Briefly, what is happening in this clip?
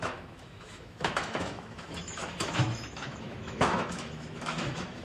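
A series of irregular knocks and clatters.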